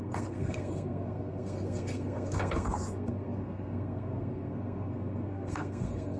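Sheets of drawing paper being handled: a short paper rustle about two and a half seconds in as one drawing is swapped for the next, with a light paper flick shortly after the start and another about five and a half seconds in, over a low steady hum.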